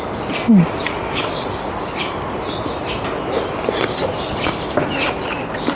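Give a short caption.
Close-miked chewing and crunching of crisp raw vegetables such as carrot and cucumber, with many sharp crunch clicks and wet mouth sounds.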